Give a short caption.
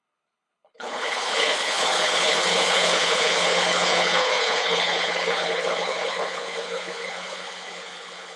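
Countertop personal blender puréeing whole strawberries.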